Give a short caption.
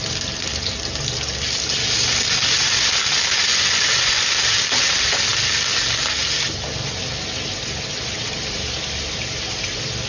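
Chicken pieces frying gently in oil in a nonstick frying pan, with faint crackles over a steady low hum.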